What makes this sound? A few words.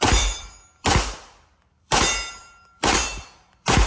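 pistol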